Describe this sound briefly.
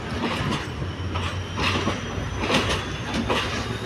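Passenger train carriages rolling past close by: a steady rumble with wheels clacking over the rail joints.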